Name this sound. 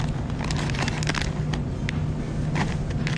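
plastic bag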